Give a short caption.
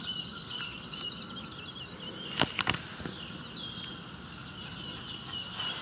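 Small songbirds chirping and singing in a continuous chorus of rapid high trills, over a low steady background rumble.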